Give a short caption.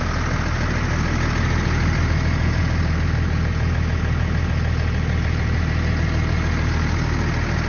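2007 Fendt 920 Vario TMS tractor's MAN six-cylinder diesel engine idling steadily.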